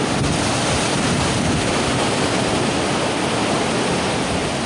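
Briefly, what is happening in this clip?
Hurricane Matthew's wind and rain: a steady loud rush.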